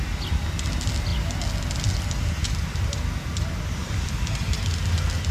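Water spinach plants being pulled up by hand: irregular crackling and rustling of stems, leaves and roots tearing out of the soil, over a steady low rumble.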